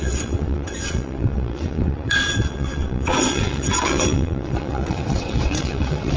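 Stainless steel kitchenware clinking: a sharp ringing clink about two seconds in and another a second later with a brief clatter, then a wire whisk beating a thin egg-and-milk custard mixture in a steel bowl, with rapid light ticking near the end.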